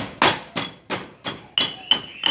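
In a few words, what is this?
mortar and pestle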